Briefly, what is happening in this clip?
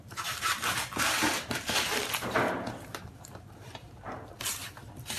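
Plastic cling film being pulled and ripped off a cardboard box, crinkling and tearing in irregular bursts.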